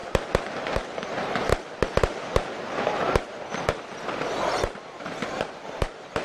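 Fireworks display: more than a dozen sharp bangs from aerial shells bursting at irregular intervals, some in quick clusters of two or three, over a continuous background rumble.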